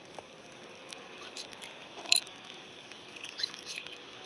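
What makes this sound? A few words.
campfire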